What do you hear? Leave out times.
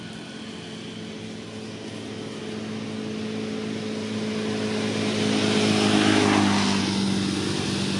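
A motor vehicle passing by.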